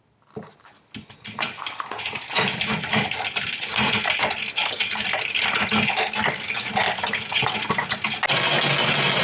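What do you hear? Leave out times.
Early-1900s W.F. & John Barnes No. 5 velocipede lathe driven by its foot pedals: the pedal cranks, chain and flywheel running with a fast, dense mechanical rattle.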